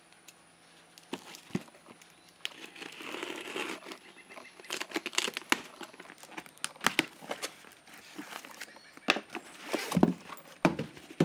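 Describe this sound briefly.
Cardboard shipping box being unpacked by hand: packing tape slit and torn, cardboard flaps rustling and scraping, with a string of knocks and clicks as the box and the hard case inside are handled.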